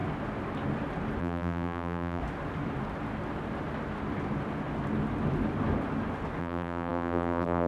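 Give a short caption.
Heavy rain falling steadily during a thunderstorm, with thunder rumbling.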